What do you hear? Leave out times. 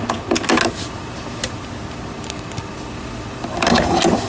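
Small screws being driven into a quadcopter's plastic arm with a precision screwdriver.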